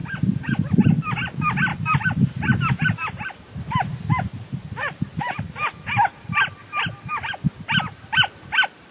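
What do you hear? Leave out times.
A pack of hunting hounds (zagar) giving tongue on a hare's trail.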